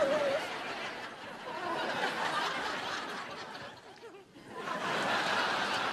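Sitcom studio audience laughing, in two swells with a short lull about four seconds in.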